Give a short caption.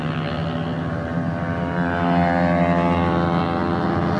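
Dirt-track racing motorcycle engines revving up and down as the bikes lap the oval. The sound swells and fades several times as riders come past and move away.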